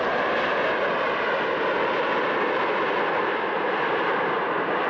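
Jet engines of a four-engine Boeing 747 airliner as it touches down and rolls out along the runway, a steady loud rushing noise.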